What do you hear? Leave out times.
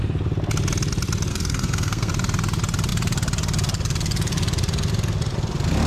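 ATV engine running steadily.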